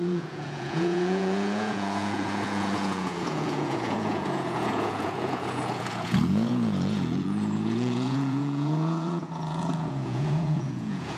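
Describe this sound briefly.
Mitsubishi Pajero rally car's engine revving hard, its pitch climbing and dropping again and again through gear changes, with tyre and gravel noise underneath.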